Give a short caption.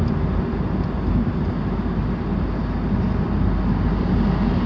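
A car driving slowly, heard from inside the cabin.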